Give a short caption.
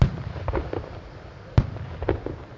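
Aerial fireworks display.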